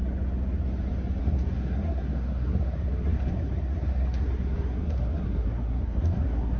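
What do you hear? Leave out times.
Alexander Dennis Enviro400H hybrid double-decker bus heard from inside the lower deck while travelling at speed: a loud, steady low rumble from the engine and running gear over road noise, the engine note shifting up and down a few times.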